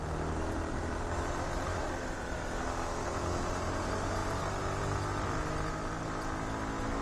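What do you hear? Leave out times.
A vehicle's engine running on the move, its pitch shifting up and down with the throttle, over a steady rush of wind and road noise.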